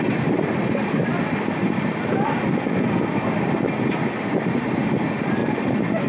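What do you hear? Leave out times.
An Amrit Bharat Express coach running at speed, its wheels clattering over rail joints and points.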